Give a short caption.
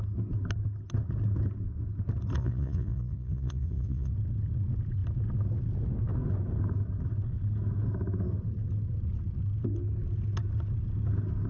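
A motor vehicle running steadily with a deep, even rumble, over many short knocks and rattles.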